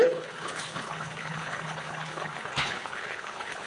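Brothy curry simmering in an iron kadai on a gas burner, a steady soft bubbling with fine crackle. A low steady hum runs under it and stops with a faint knock a little under three seconds in.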